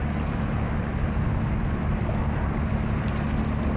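Steady low drone of a large ship's engines under way, with a constant hum running through it and wind on the microphone.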